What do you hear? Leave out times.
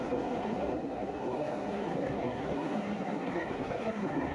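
Coaches of a passing steam-hauled train rumbling and clattering over the rails.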